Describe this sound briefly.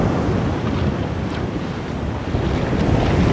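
Sea waves washing and splashing against a concrete breakwater.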